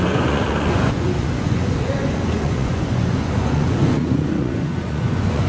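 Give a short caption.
Street ambience: steady road traffic with motor vehicles running past, and scattered voices of people nearby.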